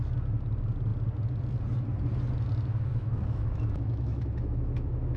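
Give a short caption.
Fishing boat's engine running steadily under way, a constant low hum, with a few faint clicks.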